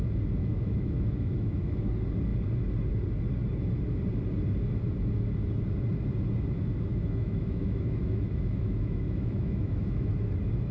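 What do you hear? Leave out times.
Cabin noise of a Boeing 737-500 heard from a window seat on approach: a steady low rumble of its CFM56-3 turbofan engines and airflow, with a faint steady whine above it.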